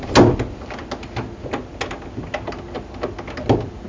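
Irregular light clicks and knocks, with a sharp, louder knock about half a second in and another near the end.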